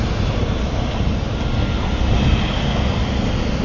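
Steady wind rumble on the microphone over open water, with water sloshing beside a small boat.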